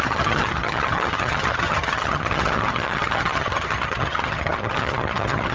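Steady rushing wind and road noise from a moving vehicle following behind, with the rumble of a Harley-Davidson Road Glide's V-twin engine cruising underneath.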